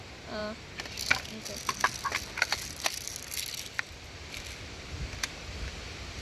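Sharp, irregular clicks and clacks from a toy airsoft gun's plastic parts being handled, bunched together for a few seconds, then a few scattered clicks.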